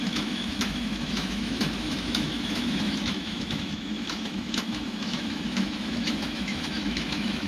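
OO gauge model freight train running along the track: a steady electric motor hum with wheels clicking over the rail joints about twice a second.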